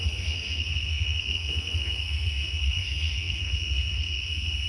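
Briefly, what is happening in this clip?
Night insects trilling steadily, a constant high-pitched chorus, over a low rumble.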